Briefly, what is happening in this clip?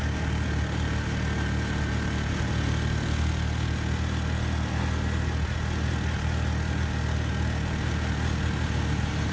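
Engine of the vehicle being ridden in, running at a steady pace with a constant low drone and road noise, heard from on board while it travels down the highway.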